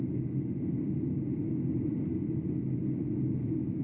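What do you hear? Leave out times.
Airliner cabin noise in cruise flight: jet engines and airflow making a deep, even rush with a faint high steady whine over it.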